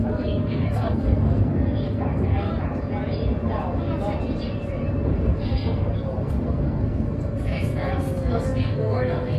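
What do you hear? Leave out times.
Kaohsiung light rail tram running along the line, heard inside the car.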